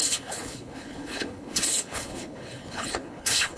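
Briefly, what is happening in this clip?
Hand plane shaving the edge of a hard curly pecan slab: a run of short hissing strokes.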